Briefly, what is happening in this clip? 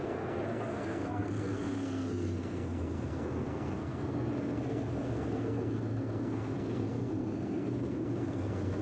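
A field of dirt late model race cars with GM 602 crate V8 engines circling the track at slow pace speed, lining up two by two for a restart. Their blended engine drone is steady, with the pitch rising and falling slowly as cars pass.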